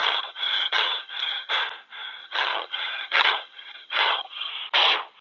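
A person breathing hard in quick, loud gasps, about two breaths a second, heard over a phone line.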